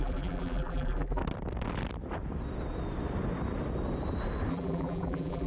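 Road and wind noise inside a moving car's cabin, a steady rush with a few knocks in the first two seconds. From about two and a half seconds in, a thin, high, steady whine runs under it.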